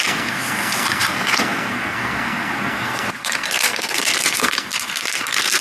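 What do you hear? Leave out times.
Gift items being handled and set down on a table by hand: plastic packaging crinkling and rustling, with sharp clicks and taps of plastic bottles and containers being put down.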